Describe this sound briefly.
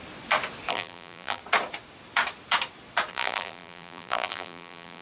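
Keys of a Commodore 64 keyboard being pressed, single clacks and short quick runs with pauses between. The keyboard has just been cleaned and reassembled, and its keys are being tried one after another to check that they respond.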